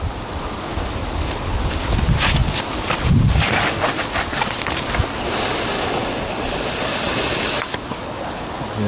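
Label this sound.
disc golf basket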